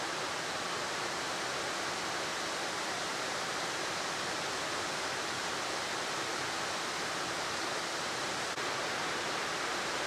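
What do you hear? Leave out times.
Steady mechanical noise of yarn-winding machinery in a factory hall.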